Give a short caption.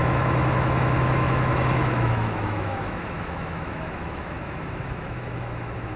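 Boat engine running steadily with a deep hum.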